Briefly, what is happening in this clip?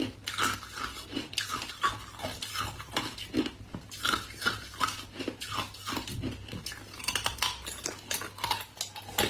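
A person biting and chewing thin, hard ice broken from an ice-cube tray.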